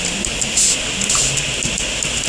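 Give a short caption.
Typing on a computer keyboard: sharp key clicks coming in uneven bunches, with short pauses between words.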